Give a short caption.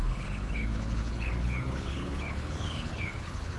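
Low, steady rumble of street traffic.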